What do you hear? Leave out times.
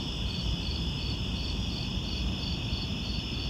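Evening chorus of crickets and other insects: a steady high trill with a fast, evenly pulsing chirp above it, over a low steady rumble.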